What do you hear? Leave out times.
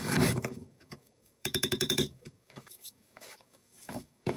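Sharp Yakut knife slicing cured meat on a wooden board.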